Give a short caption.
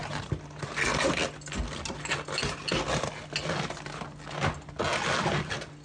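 Outer leaves of a raw green cabbage being torn off the head by hand: irregular crisp snaps and crackles with leafy rustling between them.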